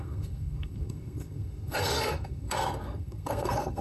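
Rigid plastic card holder handled and set into a small plastic stand on a wooden tabletop: a light click at the start, then three short rubbing scrapes in the second half.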